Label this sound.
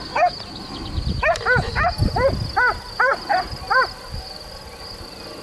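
animal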